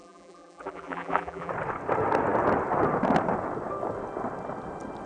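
Thunder rolling over rain. It swells about half a second in, crackles at its loudest, then slowly fades.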